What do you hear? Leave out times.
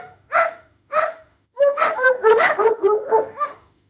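Husky-type dogs play-fighting, barking and yipping in quick short bursts.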